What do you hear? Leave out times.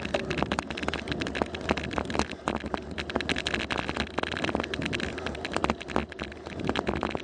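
Bicycle rolling along a paved road, heard through a bike-mounted camera: steady tyre and road noise with constant small rattles and knocks, and some wind on the microphone.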